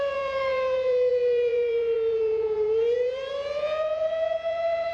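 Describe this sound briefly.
Federal Signal Thunderbeam electromechanical outdoor warning siren, its reflector disc broken, sounding the attack signal.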